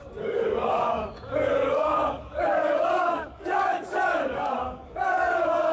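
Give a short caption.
A crowd of football supporters chanting together, loud sung phrases from many male voices with short breaks between them.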